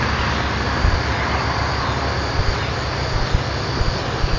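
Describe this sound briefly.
Wind buffeting the phone's microphone: a loud, steady rumbling noise.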